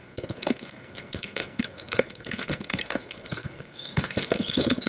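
Typing on a computer keyboard: quick, irregular keystrokes with short pauses between bursts.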